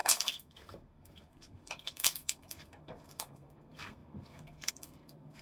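Slime being squished and handled on a wooden countertop: a series of short, sticky, wet pops and crackles, the loudest just after the start and again about one and a half seconds in.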